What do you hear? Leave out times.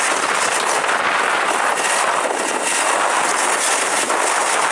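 Work-site machinery noise.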